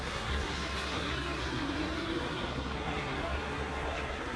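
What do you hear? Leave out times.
Steady city traffic with cars and buses driving past.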